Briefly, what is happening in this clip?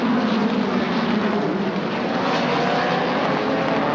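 Several vintage Formula Junior single-seater race cars at full throttle, their engine notes overlapping and climbing and dropping in pitch as they accelerate, shift gears and pass by.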